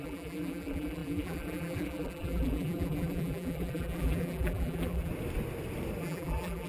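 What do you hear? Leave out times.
Wind buffeting the microphone and low rumble from a mountain bike rolling along a paved road.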